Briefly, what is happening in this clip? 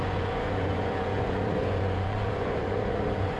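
Small motorboat's engine running steadily while under way, with water and wind noise.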